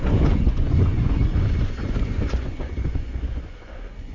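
Mountain bike riding fast down rough dirt singletrack: knobby tyres rumbling over dirt, roots and rock, with the bike's frame and chain rattling in quick clatters. Loudest for the first couple of seconds, easing off toward the end.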